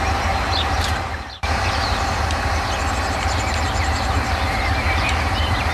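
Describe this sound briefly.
Distant KiwiRail diesel-electric locomotives running steadily at low power as the milk train pulls away slowly, with birds chirping faintly over it.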